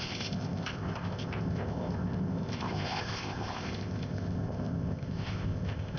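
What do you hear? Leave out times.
Boat's inboard engine running steadily with a low hum, while water splashes and sloshes against the hull as a hooked tope shark thrashes at the surface. Scattered knocks come from the fish and tackle against the boat.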